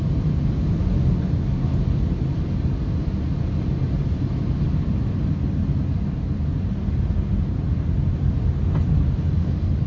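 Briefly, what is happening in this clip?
Steady low rumble of a moving car heard from inside the cabin: engine and tyre noise on a wet road.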